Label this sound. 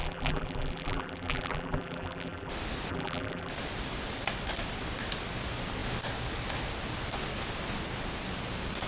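computer mouse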